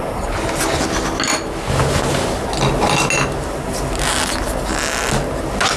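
Pen-and-paper desk sounds: a few sharp clicks from a pen being handled, a cluster of them about three seconds in, with soft scratching of writing on paper between them.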